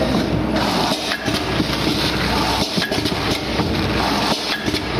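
Automatic vertical pouch packing machine running, with a steady mechanical clatter that swells and dips in a repeating cycle about every 1.7 seconds as its sealing jaws work through the pouch film.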